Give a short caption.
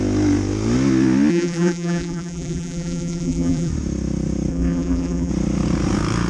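Dirt bike engine running under the rider, revving and easing off as it rides a rough trail.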